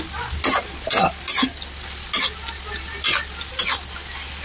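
Spatula scraping and stirring moringa leaves cooked in milk around a kadai, in short strokes about every half second, irregularly spaced, with a soft sizzle of the frying greens between strokes.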